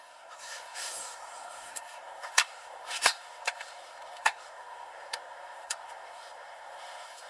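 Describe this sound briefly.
Clattering and rattling of hoist chains, sheet metal and wood as a bare car body is lowered onto a wooden wheeled dolly.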